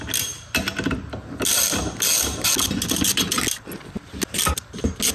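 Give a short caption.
Hand ratchet with a 19 mm socket clicking on its back-swings as the bolts of a ball joint press tool are tightened in turn.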